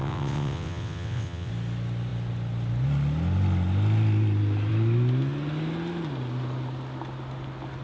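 McLaren 720S twin-turbo V8 running at low revs, then revving up hard about three seconds in as the car accelerates away, the pitch rising, dipping and rising again, before it drops back to a steady lower note near the end.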